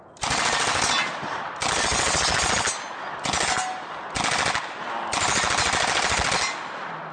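Lage Mfg MAX-41A pulse rifle firing five bursts of fully automatic fire, starting about half a second in. The last burst is the longest and the third the shortest.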